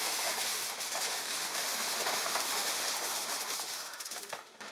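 3/4-inch crushed stone poured from a plastic bucket into a blue plastic drum: a continuous rattling clatter of stones. It starts suddenly and thins out after about four and a half seconds.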